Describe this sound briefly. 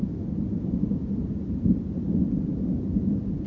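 Distant thunder rumbling low and continuously, swelling and easing.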